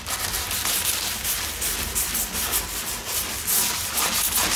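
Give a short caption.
A plastic-gloved hand wiping Ott varnish into bare softwood slats, rubbing back and forth in quick, scratchy strokes.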